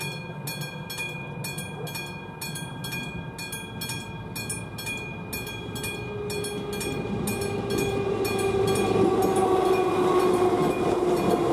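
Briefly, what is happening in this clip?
Bell of AŽD 71 level-crossing warning signals ringing in rapid, steady strikes while a passenger train passes.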